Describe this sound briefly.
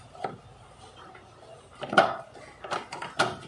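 Plastic car pillar trim and seat-belt hardware being handled and pushed into place.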